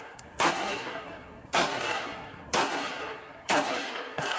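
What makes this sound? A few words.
rifle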